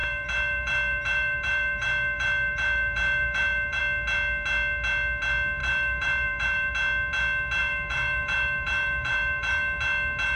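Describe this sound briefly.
Railroad grade-crossing bell ringing steadily in rapid, evenly spaced strokes, warning of an approaching train.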